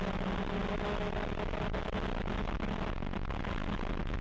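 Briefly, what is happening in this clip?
Race car engine heard from inside the cockpit at speed.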